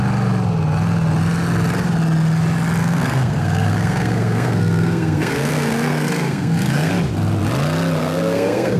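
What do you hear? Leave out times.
Off-road rock buggy's engine running hard under load as it climbs a steep dirt hill.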